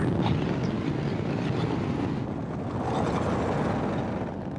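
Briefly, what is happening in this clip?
Saturn V rocket launch: the first stage's five F-1 engines give a continuous deep rumble laced with crackling.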